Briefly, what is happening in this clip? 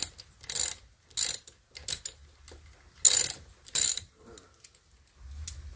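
Socket ratchet wrench clicking in quick runs of short strokes while backing out the cylinder head bolts of a small air-cooled lawnmower engine.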